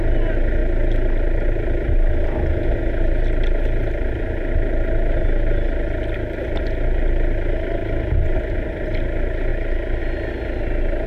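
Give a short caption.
Underwater sound through a camera housing: a boat's motor running, heard through the water as a steady hum and low rumble, with scattered sharp clicks.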